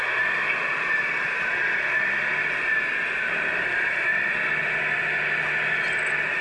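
1/14 scale radio-controlled semi trucks running: a steady mechanical whir with a faint whine that wavers in pitch.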